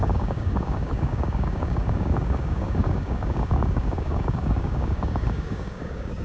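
Road and wind noise inside a moving Cadillac's cabin, a steady rumble with the engine running underneath, easing slightly near the end.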